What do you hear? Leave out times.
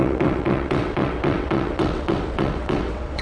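Galah cockatoo in a tantrum, flapping while it clings to the wall: a couple of short cries.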